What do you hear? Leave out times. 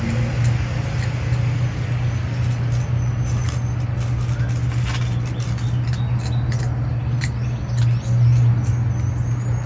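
A steady low mechanical hum, with many small sharp clicks of cats chewing their food over it.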